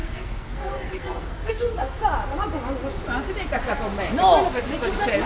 "It’s five o’clock on Thursday with bells, post-carding and howling dog in the time of COVID19" Soundwalk
Chapter XC of Ascolto il tuo cuore, città. I listen to your heart, city
Thursday, May 28th 2020. San Salvario district Turin, walking to Corso Vittorio Emanuele II and back, seventy-nine days after (but day twenty-five of Phase II and day twelve of Phase IIB and day six of Phase IIC) of emergency disposition due to the epidemic of COVID19.
Start at 4:50 p.m. end at 5:19 p.m. duration of recording 29’13”
The entire path is associated with a synchronized GPS track recorded in the (kmz, kml, gpx) files downloadable here:
28 May 2020, ~17:00